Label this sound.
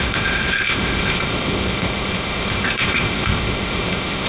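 lock pick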